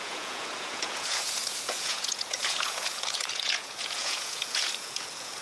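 River mussel shells clattering against each other and the metal wok as they are stirred with a wooden spatula: a quick, irregular run of sharp clicks starting about a second in. Underneath is a steady rush of flowing river water.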